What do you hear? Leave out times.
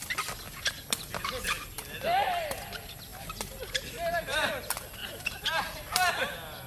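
Irregular sharp knocks of a woven plastic sepak takraw ball being kicked back and forth during a rally.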